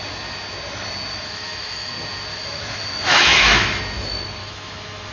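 Trident CNC vertical machining centre running, a steady hum with a thin high whine. About three and a half seconds in comes one loud burst of hissing noise, lasting about half a second.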